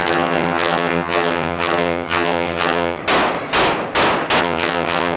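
Gunshots fired one at a time in quick succession, about two a second, a dozen in a row, then a short pause and one more shot near the end; each crack is loud with a short echoing tail.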